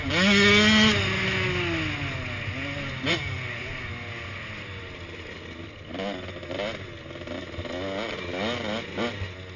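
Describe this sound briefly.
KTM SX 105 two-stroke dirt bike engine revving up and down as it is ridden hard around a motocross track.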